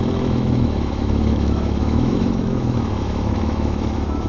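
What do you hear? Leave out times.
Vitacci Bashan BSR Raven 250 motorcycle engine running under way, its note stepping up and down as it is ridden.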